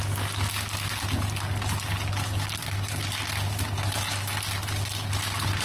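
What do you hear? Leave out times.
Plastic crinkling and rustling as it is handled, a dense run of small crackles that comes and goes over a steady low hum.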